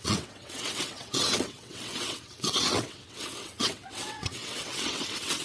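A steel plate scraping up black rice mash from a wooden floor and tipping it into plastic bags: a series of short scrapes, with grains sliding and plastic rustling, six or seven strokes in all.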